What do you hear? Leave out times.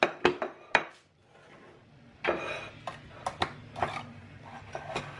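Kitchen clatter: knocks and clinks as a plate and an opened metal can are set down and handled on the countertop.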